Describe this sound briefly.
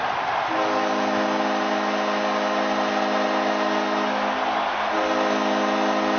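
Hockey arena goal horn sounding in long blasts, with two short breaks, over a cheering crowd, the signal of a home-team goal.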